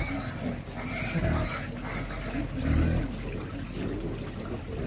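An animal calling, several calls in a row, louder at the start and again about one and a half and three seconds in.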